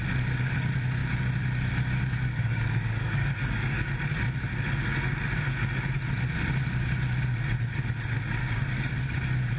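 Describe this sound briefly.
Micro stock dirt track race car's engine running at speed, a loud, steady engine note heard from inside the car's cockpit over a constant rush of noise.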